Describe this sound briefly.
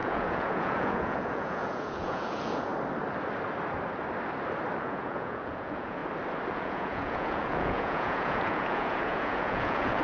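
Steady rushing of whitewater through a river rapid, heard close up from a kayak, with spray splashing near the microphone.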